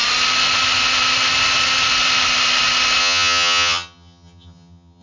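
Cordless drill with a step bit spinning up and running steadily at constant pitch for about four seconds as it bores out a hole in a plastic project box, then stopping abruptly. A few faint clicks follow.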